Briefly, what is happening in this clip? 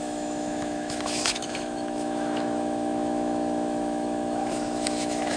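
Steady electrical hum made of several tones stacked together, from a powered-up Afterburner+ vacuum-tube linear amplifier with its tube filaments lit.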